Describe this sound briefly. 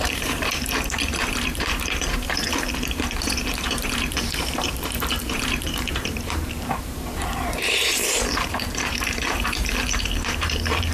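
Close-miked wet chewing and slurping of spicy stir-fried Buldak ramen noodles, with four louder slurps.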